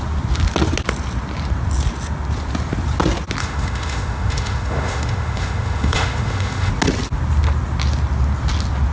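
Sharp pops of a baseball smacking into a catcher's mitt, four in all a few seconds apart, one of them fainter, over a low steady rumble.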